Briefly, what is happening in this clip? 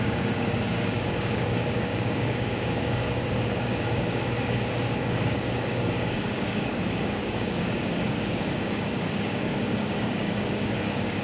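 Steady background hum and air noise of a workshop, with a low electrical or fan drone under an even hiss.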